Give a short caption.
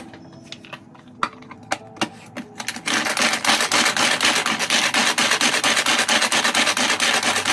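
Plastic hand chopper.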